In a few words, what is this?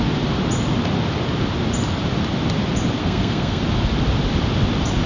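bird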